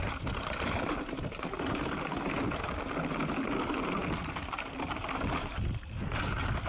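Mountain bike riding down a rough trail: tyres crunching over dirt and the bike rattling over bumps in a dense, continuous clatter.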